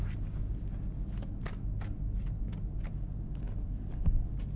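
Light clicks and taps, several a second and unevenly spaced, over a steady low hum.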